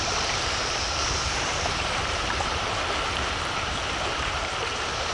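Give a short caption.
Shallow river rushing steadily over rocks in a riffle. Behind it a steady high drone runs from the trees: the chorus of 17-year periodical cicadas in their emergence.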